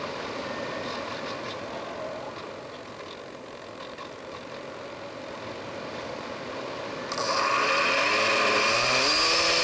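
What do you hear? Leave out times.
Electric motor and propeller of a Skywalker FPV plane.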